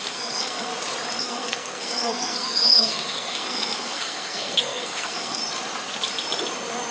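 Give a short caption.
Tropical insects buzzing in a high, steady chorus.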